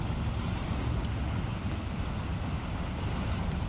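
Steady low outdoor rumble with a hiss over it, as picked up by a camcorder microphone.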